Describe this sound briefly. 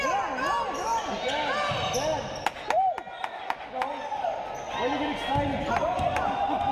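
A basketball being dribbled and bouncing on a hardwood gym floor, with sneakers squeaking and players and spectators calling out, all echoing in a large hall.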